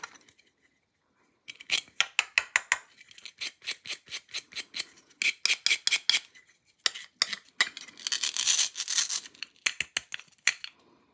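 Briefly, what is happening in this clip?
Toy plastic fruit and vegetables being handled and cut with a plastic toy knife. The hook-and-loop fastened halves come apart with crackling rips, between light plastic clicks and taps.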